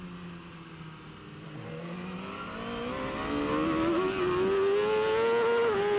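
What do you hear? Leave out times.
BMW S1000RR superbike's 999cc inline-four engine at racing speed. The revs climb to a high, loud scream, broken by two quick upshifts.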